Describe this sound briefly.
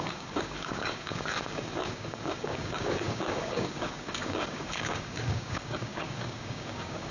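A person biting into and chewing a whole raw green bell pepper: a steady run of crisp, wet crunching and chewing.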